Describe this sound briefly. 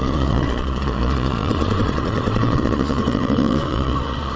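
300cc two-stroke enduro dirt bike engine under way, revving up and falling back again and again as it is ridden over a dirt trail.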